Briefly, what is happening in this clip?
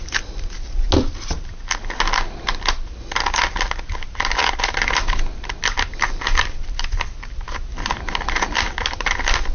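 Plastic 3x3 Rubik's cube being twisted by hand: quick runs of clicks and clatter as its layers turn, in bursts with short pauses between.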